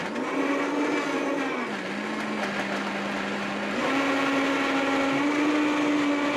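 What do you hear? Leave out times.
Countertop blender motor running on a shake of frozen fruit, cheese, yogurt and milk. It spins up at once.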